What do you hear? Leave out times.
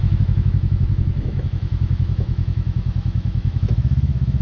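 Kawasaki Teryx KRX 1000 side-by-side's parallel-twin engine running low and steady while rock crawling. Several times the throttle is blipped and the revs rise and fall back.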